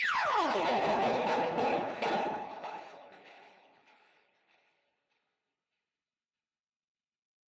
Inspired by Malh007's 808 fx...though created in an entirely different manner
LMMS + TripleOscillator + Calf Reverb